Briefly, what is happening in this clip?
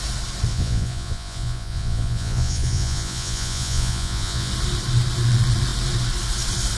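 Airflow of paraglider flight buffeting the camera microphone: a steady low wind rumble with a hiss that swells and fades several times.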